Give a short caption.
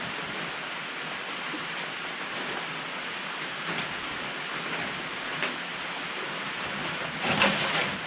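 Steady hiss of rain falling on a metal carport roof.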